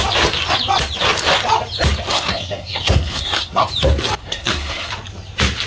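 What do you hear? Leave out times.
Wooden pestle repeatedly pounding a mass of steamed glutinous rice for bánh dày, giving dull thuds throughout. Chickens cluck and call alongside.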